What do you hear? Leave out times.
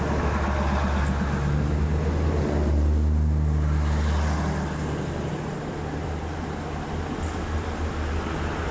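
State Railway of Thailand diesel railcar train accelerating away and passing close by, its engines running under power with a steady low drone.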